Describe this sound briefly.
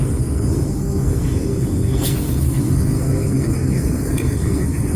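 Outdoor ambience.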